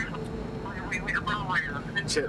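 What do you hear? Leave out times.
A man's voice talking in short bursts, heard through a phone's speaker held up to the microphone, over a steady low hum.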